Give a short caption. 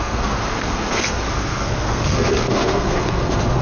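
Steady hiss of night-time background noise during a weak storm, with scattered small clicks and taps.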